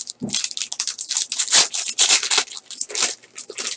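The wrapper of a 2013 Panini Black football card pack being torn open and crumpled by hand: a dense run of crinkling, crackling rips.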